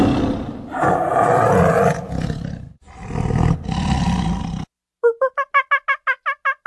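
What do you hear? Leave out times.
Short runs of high, quick chirping calls.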